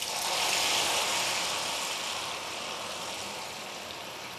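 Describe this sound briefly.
Hot deep-frying oil in a wok sizzling as beaten egg streams into it through a fine-mesh strainer for a crispy, fluffy Thai omelette.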